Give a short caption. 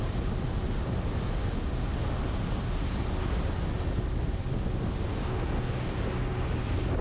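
Wind buffeting the microphone over the rush of water along the hull of a fishing boat running at speed, with a steady engine hum underneath.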